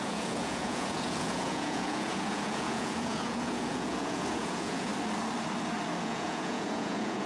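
BriscaF1 stock cars' V8 engines running flat out around a shale oval: a loud, steady mass of engine noise with the engine notes wavering slightly up and down.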